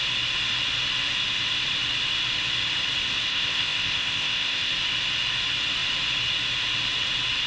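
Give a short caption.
Bell 430 twin-turbine helicopter in steady flight, heard from outside the cabin: a steady high turbine whine over rushing airflow, with a low rotor-drive hum beneath.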